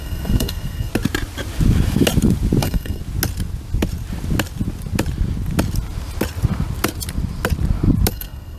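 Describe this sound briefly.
Steel shovel blade struck again and again into rock-hard packed dirt, chiselling it loose.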